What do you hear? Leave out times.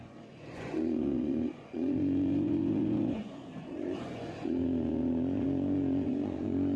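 Honda XL250's single-cylinder four-stroke engine pulling under throttle on a trail ride.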